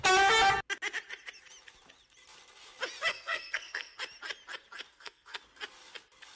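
A loud, brief shriek just after the start, then a long run of quick, high-pitched laughter in rapid short bursts.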